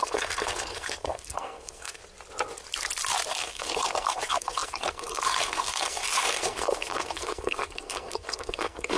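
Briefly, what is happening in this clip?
Close-miked biting and chewing of crispy fried chicken, the crust crunching and crackling in repeated bites.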